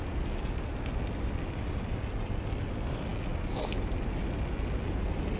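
Steady wind rumble on the microphone and road noise while riding, with a brief click about three and a half seconds in.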